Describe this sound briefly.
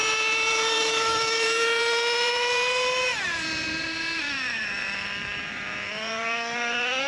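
Traxxas Revo 3.3's TRX 3.3 two-stroke nitro engine, new and being broken in. It idles.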